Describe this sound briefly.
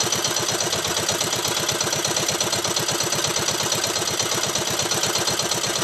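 Outrigger fishing boat's engine running steadily under way, a loud even drone with a rapid beat that does not change.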